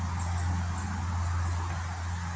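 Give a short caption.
Steady low hum under an even background hiss.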